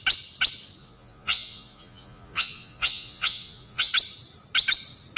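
Stripe-throated bulbul calling: a run of very short, sharp, piercing notes at an uneven pace, about two a second, over a faint steady high tone.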